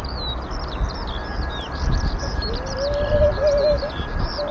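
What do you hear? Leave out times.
Small birds chirping and twittering continuously.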